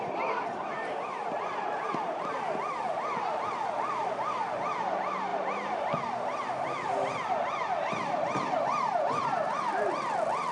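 Emergency vehicle siren in fast yelp mode, its pitch sweeping up and down about three times a second. It is loud and cuts off about ten and a half seconds in.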